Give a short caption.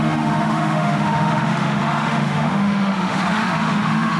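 Engines of several near-production autocross race cars revving hard together, their pitches rising and falling over one another as the drivers work the throttle and shift gears.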